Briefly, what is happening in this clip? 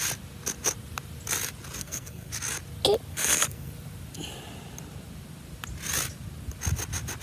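A stick of sidewalk chalk scraping over concrete pavement in many short, irregular strokes as letters are written.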